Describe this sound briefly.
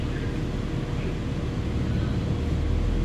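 Interior ride noise of a 2016 New Flyer XDE60 articulated diesel-electric hybrid bus underway: a continuous low drivetrain and road rumble that swells at times, with a steady tone running through it.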